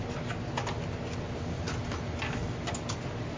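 Scattered light clicks and taps from the UNISYS PowerPort 386 laptop's keyboard as it is handled and fitted back into the case, over a steady low hum.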